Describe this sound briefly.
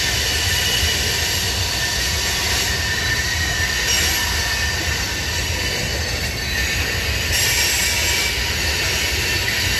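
CSX freight train of tank cars rolling past, with a steady low rumble of wheels on rail.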